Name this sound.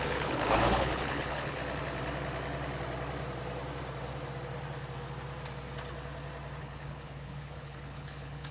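tractor engine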